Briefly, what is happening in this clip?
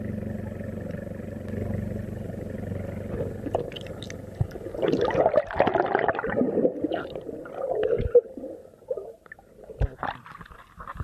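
Underwater sound picked up by a submerged camera.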